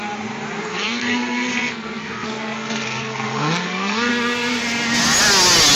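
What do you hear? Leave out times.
Dirt bike engines revving up and down through the gears as bikes ride the track.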